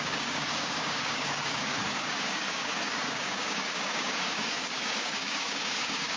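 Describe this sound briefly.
Torrential downpour: heavy rain falling in a loud, steady hiss.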